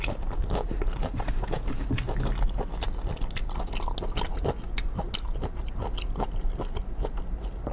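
Close-miked chewing of raw shrimp: a dense, irregular run of wet clicks and small crunches.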